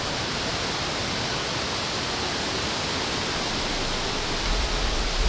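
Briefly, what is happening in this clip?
Wind blowing through the leafy tree canopy as a steady rushing rustle of leaves.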